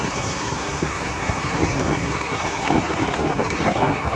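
Yamaha RX 100 two-stroke motorcycle being ridden at a steady speed, heard from on the bike: the engine running under steady wind and road noise.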